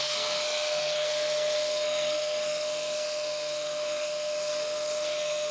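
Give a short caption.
Dyson vacuum cleaner switched on, its motor spinning up to a steady high whine with rushing air as the crevice tool sucks dirt and leaves out of a car's front radiator opening.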